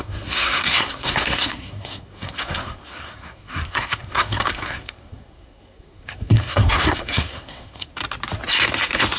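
Paper pages of a thick handmade junk journal rustling and crinkling as they are turned and handled, with a quieter pause partway through and a soft thump about two-thirds of the way in.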